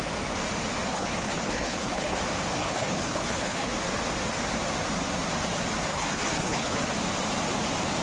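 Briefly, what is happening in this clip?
Steady rush of falling or fast-flowing water, an even noise that holds unchanged throughout.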